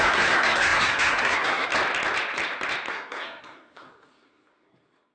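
Audience applauding, loud at first and dying away about three and a half to four and a half seconds in.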